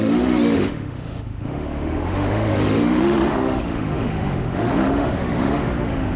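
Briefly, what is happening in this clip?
Motocross bike engine revving hard and letting off again and again, its pitch rising and falling in repeated sweeps.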